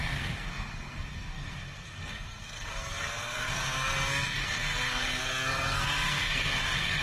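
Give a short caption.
Gas Gas EC SMR 125 two-stroke single-cylinder engine running under load, mixed with steady wind rush on the helmet camera.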